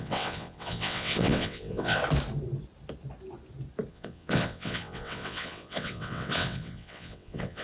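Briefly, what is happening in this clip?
Cardboard shipping box being handled on a desk: scattered knocks and scrapes.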